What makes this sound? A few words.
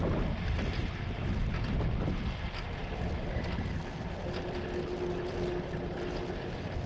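wind noise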